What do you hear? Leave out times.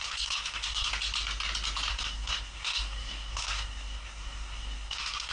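Computer keyboard being typed on.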